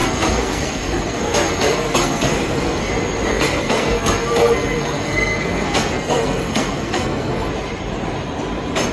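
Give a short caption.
A New York City subway train of the R142 family moves through the station with a loud rumble that gradually fades.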